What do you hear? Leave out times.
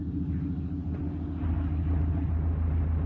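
Car engine sounds: a car passes with its engine note sweeping down in pitch, a quieter rushing noise follows.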